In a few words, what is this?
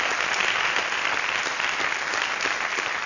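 audience applause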